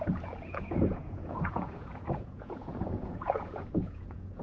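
Kayak paddle blades dipping and splashing in the water, a stroke roughly every half to three-quarters of a second, over a steady low rumble.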